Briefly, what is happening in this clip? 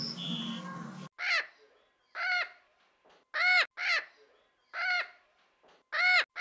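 Birds calling in several cut-together stretches. First come spaced single calls.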